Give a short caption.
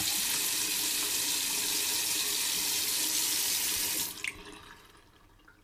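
Sink tap running with hands being washed under the stream, the water splashing unevenly.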